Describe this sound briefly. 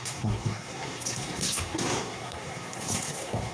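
Kitchen tap running into a sink while vegetables are rinsed under the stream, the splashing changing as hands move through the water. Frequent short knocks and clatters are heard throughout.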